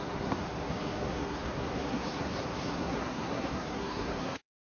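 Steady open-air outdoor noise with a few faint, high bird chirps about two to four seconds in; it cuts off abruptly shortly before the end.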